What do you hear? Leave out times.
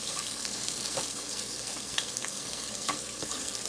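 Onion chunks sizzling as they sauté in hot oil in a stainless-steel pot, stirred with a spoon that clicks and scrapes against the pot now and then.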